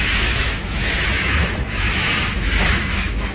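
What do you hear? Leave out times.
Board being wiped clean with an eraser.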